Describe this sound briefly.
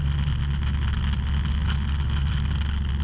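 Microlight aircraft's engine and propeller droning steadily, heard from inside the open-framed cabin, with a constant hiss of air over the airframe.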